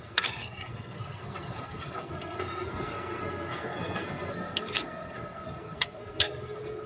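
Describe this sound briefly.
A metal spoon clinking and scraping against a plate a few times as a man eats, over a steady hum of engines and traffic.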